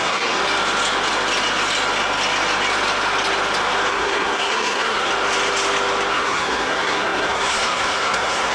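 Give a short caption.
Talgo train rolling across pointwork, its wheels clicking over the rail joints and crossings in a steady clickety-clack, under a constant hiss.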